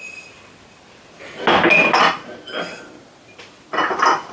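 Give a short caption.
Glass and ceramic dishes clinking and knocking against each other as they are handled in a cardboard box.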